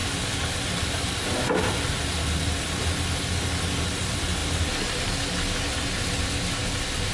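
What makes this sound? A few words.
sizzling meat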